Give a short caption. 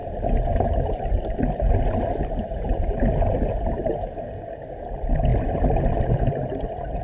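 Underwater sound picked up through a camera's waterproof housing.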